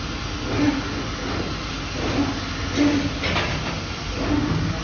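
Trumpf TubeMatic 5000 CO2 laser tube cutter cutting steel tube: a steady hiss of cutting gas and machine noise, with short low tones from the machine every second or so and one brief sharp noise about three and a half seconds in.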